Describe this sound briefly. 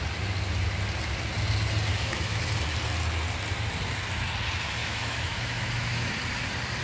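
HO scale model freight train rolling along the track.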